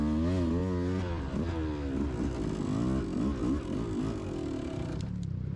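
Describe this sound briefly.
Beta enduro dirt bike engine being ridden on a trail, revving up and down repeatedly with the throttle.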